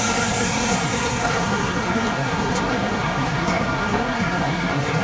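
Steady low electrical hum, with faint hookah water bubbling as a long draw is taken through the hose.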